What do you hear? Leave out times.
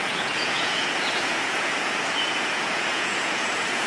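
Steady rush of a shallow river running over riffles.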